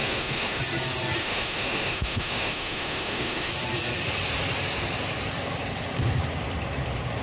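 Angle grinder with an abrasive disc grinding down the mitered corner of a wooden frame, a loud steady high hiss of disc on wood, evening out a 45° joint that didn't line up. The hiss dies away about four and a half seconds in, and a single knock follows about a second later.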